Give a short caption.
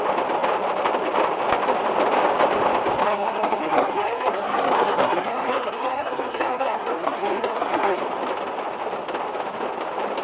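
Heavy rain falling on the metal roof of a VW Beetle, heard from inside the car as a dense, steady patter.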